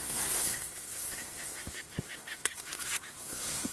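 Fishing rod and spinning reel being handled and cast: rustling, a few sharp clicks with one louder click past the middle, and a high hiss near the end as the cast goes out.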